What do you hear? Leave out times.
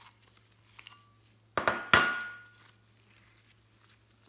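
Glitter-covered slime being pulled and peeled by hand out of a shell-shaped dish: a dense run of crackling and tearing from the glitter crust and stretching slime.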